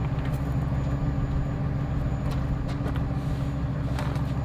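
Ford F-350 service truck's engine idling steadily with a low, even rumble, with a few faint clicks over it.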